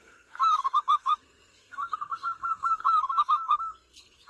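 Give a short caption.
Zebra dove (perkutut) cooing.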